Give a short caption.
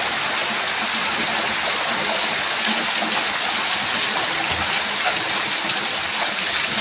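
Heavy rain pouring down in a steady, even hiss, with water running off a roof's eaves.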